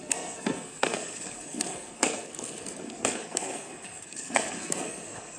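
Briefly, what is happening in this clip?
Fireworks going off.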